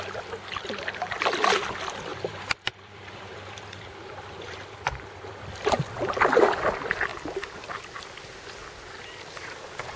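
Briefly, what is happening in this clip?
Kayak paddling.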